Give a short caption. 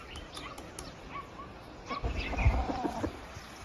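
Chickens moving about with soft clucks, while small birds chirp in short calls now and then.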